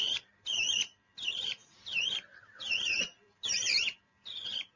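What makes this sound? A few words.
budgerigar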